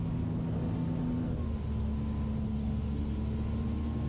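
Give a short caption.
Engine of a Sebart 2.2 RC aerobatic airplane running in flight, its pitch shifting up and down as the throttle changes.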